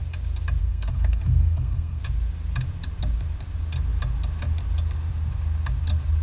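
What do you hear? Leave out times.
Ratchet wrench clicking in short, irregular runs as it turns the nuts at a brake master cylinder, over a steady low rumble.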